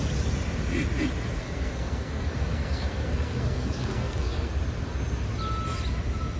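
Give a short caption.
Steady city street traffic rumble.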